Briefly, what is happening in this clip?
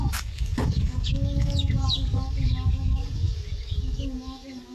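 Small birds chirping over and over, mixed with lower, drawn-out bird calls, over a steady low rumble.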